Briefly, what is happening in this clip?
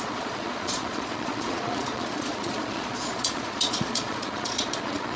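Steady background hum.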